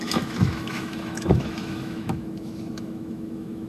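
Steady low hum inside a parked car's cabin. Over it are a few soft thumps about half a second and one and a half seconds in, and a light click a little after two seconds, from a takeout bag and an iced-drink cup being handled.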